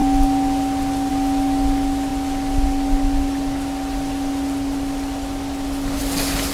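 A Zen standing bowl bell ringing out after one strike: a low, steady tone with a fainter higher overtone, slowly fading. Rustling starts near the end.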